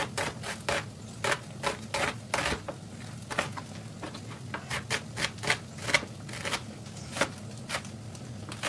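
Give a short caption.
A chef's knife chopping red onion on a cutting board.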